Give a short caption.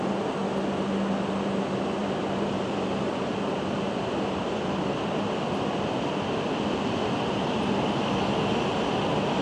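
Coupled E5 and E6 Shinkansen trainsets pulling out and accelerating past the platform: a steady loud rolling and running noise.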